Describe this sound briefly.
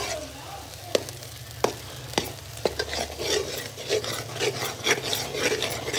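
Metal spoon stirring and scraping a chana dal paste as it fries and sizzles in ghee in a metal pot, with sharp knocks of the spoon against the pot.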